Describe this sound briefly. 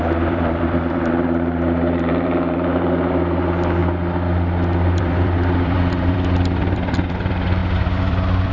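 NH90 Sea Lion helicopter in flight, its main rotor and twin turboshaft engines running with a steady low drone and a set of steady whining tones.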